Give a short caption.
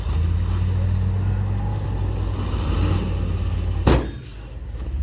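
Heavy diesel engines running and revving: first a FUSO dump truck's engine as it tips its bed.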